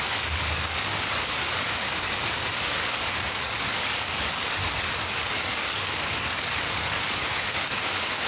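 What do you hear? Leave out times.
Steady rain falling on garden foliage and a wet flagstone patio, an even continuous hiss.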